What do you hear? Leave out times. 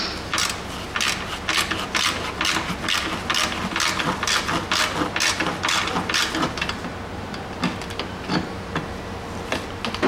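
Socket ratchet clicking in three runs, with short pauses between, as rusted bumper screws soaked in WD-40 are backed out.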